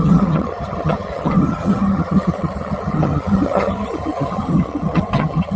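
Diesel engine of a JCB 3DX backhoe loader running with a pulsing low rumble while the machine works a soil pile. A few short, sharp knocks and clicks come over the engine sound.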